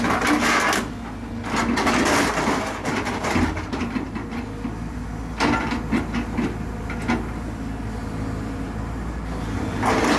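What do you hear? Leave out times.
Excavator's hydraulic grapple gripping, dragging and dropping scrap sheet metal and car parts, with irregular metallic clattering, crunching and scraping over the steady low running of the machine's engine.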